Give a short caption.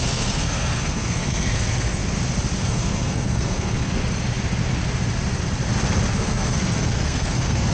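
Go-kart engine running hard at speed, a steady low drone under a loud rushing noise of wind and track on the onboard microphone.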